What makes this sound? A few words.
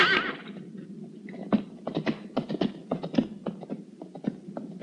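horse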